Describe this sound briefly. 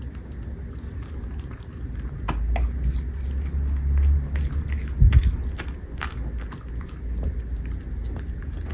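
Miniature dachshund chewing and biting pieces of a raw summer-vegetable salad, a faint, irregular run of many small sharp clicks.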